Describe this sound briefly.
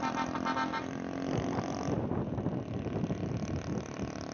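Highway traffic going past.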